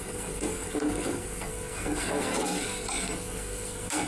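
Metal spoon stirring vegetable soup in an aluminium stockpot, with light scrapes and knocks against the pot, then two sharp metal clinks near the end.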